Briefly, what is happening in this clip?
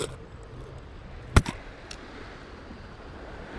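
Small waves washing onto a sandy beach, with wind.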